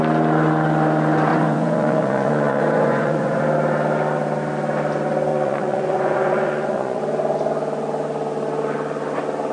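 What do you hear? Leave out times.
Float plane flying over.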